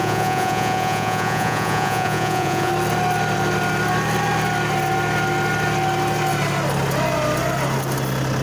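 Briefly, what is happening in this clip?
Tractor's diesel engine running steadily while pulling a cultivator through the soil.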